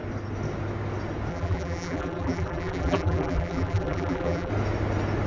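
Steady low hum over a rushing background noise, slowly growing a little louder, with a faint tap about three seconds in.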